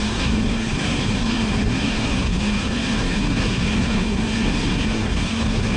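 Wake boat's inboard engine running at steady cruising speed, a constant drone, with wind buffeting the microphone and the rush of the churning wake.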